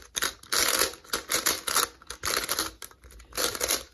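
GAN Skewb M magnetic Skewb being turned by hand: quick clusters of plastic clicks as its pieces twist and snap into place, several turns a second with short pauses between.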